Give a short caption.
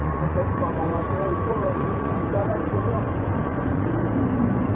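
Massey Ferguson farm tractor's diesel engine running steadily at low revs as it slowly pulls a float, with people chatting around it.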